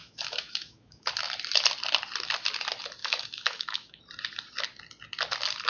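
Trading cards being handled close to the microphone: dense crisp crinkling and clicking, with a short pause a little over half a second in.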